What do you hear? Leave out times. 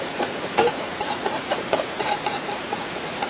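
Palette knife dabbing and scraping thick paint onto a painting board: quick, irregular light taps and scrapes, busiest through the first two-thirds and sparser later.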